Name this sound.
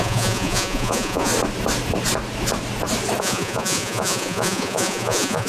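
knife chopping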